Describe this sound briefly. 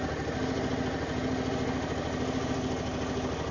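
An engine idling steadily.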